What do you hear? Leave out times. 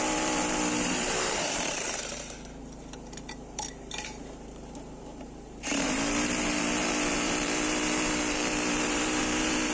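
Electric demolition hammer with a flat chisel breaking up floor tiles and screed.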